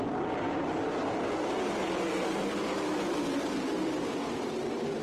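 Several sprint car engines running together at steady, moderate revs, their pitch sliding slowly lower.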